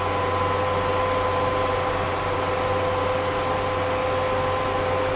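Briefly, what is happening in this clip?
Vehicle running at a steady, slow cruise, heard from inside the cab: engine hum and road noise.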